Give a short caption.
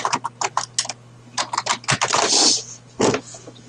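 Typing on a computer keyboard.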